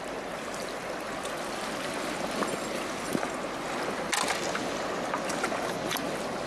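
Shallow seawater trickling and lapping among the rocks of a tidal pool. There is a sharp click about four seconds in and a smaller one a couple of seconds later.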